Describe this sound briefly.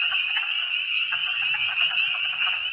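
A dense chorus of spring peepers: many frogs giving high, piping peeps that overlap into a continuous shrill ring. These are male peepers calling to attract mates in a spring breeding marsh.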